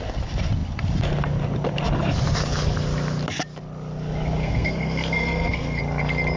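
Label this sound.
wind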